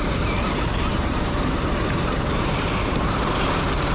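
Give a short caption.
Wind buffeting the microphone over water lapping against a boat: a steady low rumble and hiss.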